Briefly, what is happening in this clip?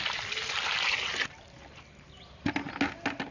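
Water splashing and pouring as wet, live fish are tipped into a basket.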